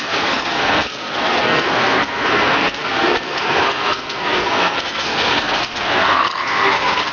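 Many pennies rolling around a spiral coin funnel at once: a dense, continuous rolling clatter of coins on the curved bowl.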